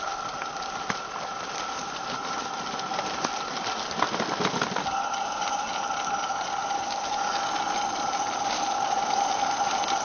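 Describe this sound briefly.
Merlin Monarch 16mm-scale live-steam locomotive running under steam with a train of wagons, a steady hissing, humming mechanical sound with a high steady tone.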